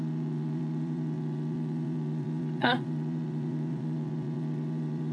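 Steady electrical hum made of several even tones, with one short vocal sound about two and a half seconds in.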